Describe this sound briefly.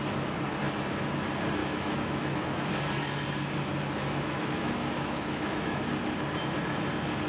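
Automatic knife grinding machine running, its row of polishing wheels working blades clamped along a rail, with a loud, steady mechanical noise and hum.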